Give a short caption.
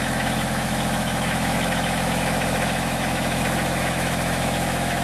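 Mahindra 2015 HST compact diesel tractor's engine running steadily at low speed as the tractor is driven.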